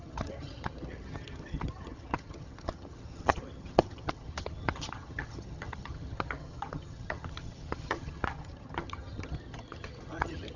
Soundscapes > Urban
20251118 PatiTramuntana AdriaMolina
Urban, Ambience, SoundMap